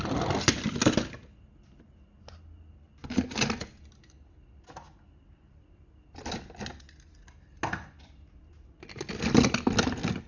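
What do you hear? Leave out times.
Die-cast metal toy cars clinking and rattling against one another as they are handled and taken out of a box of cars, in irregular bursts with short pauses between.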